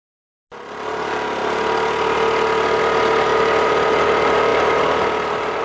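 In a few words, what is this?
scooter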